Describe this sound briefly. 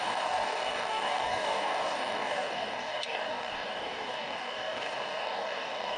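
Micro lathe running steadily, spinning a small piston blank in its chuck.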